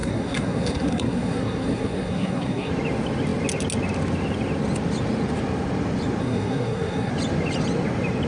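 Harbour ambience: a steady low rumble with a faint hum. A few light clicks come through, two close together about halfway, along with faint chirps.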